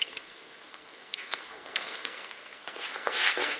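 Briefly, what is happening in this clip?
Soft paper handling: a card and the glossy pages of an album photobook are handled and turned, giving scattered faint rustles and taps.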